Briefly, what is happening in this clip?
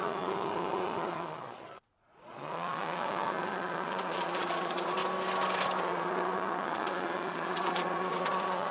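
Ryobi 40-volt Vac Attack cordless leaf vacuum and mulcher spinning up and running with a steady whine while it sucks up leaves, with occasional sharp clicks.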